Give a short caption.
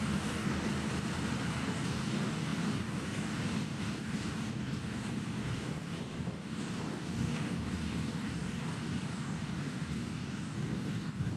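Farm tractors' diesel engines running steadily under load as they pull cultivation and drilling implements across a field.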